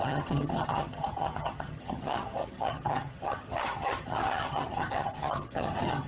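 Palette knife scraping and dabbing oil paint onto a stretched canvas: a quick series of short rasping strokes, several a second, stopping shortly before the end.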